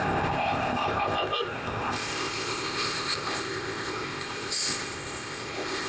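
A vehicle horn tooted in about five quick short beeps over steady vehicle noise. About four seconds in there is a single sudden short burst of noise.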